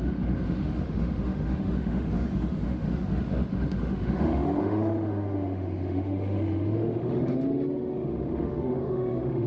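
Ford Shelby GT350's modified 5.2-litre V8 running: a heavy, rough low rumble, then about halfway through the note changes to a steadier drone with a wavering pitch as the engine is revved.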